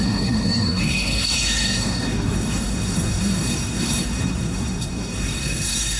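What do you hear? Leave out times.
A short freight train of gondola cars rolling away on a spur track: steel wheels squealing in repeated bursts over a low rumble, the whole sound slowly fading as the train recedes.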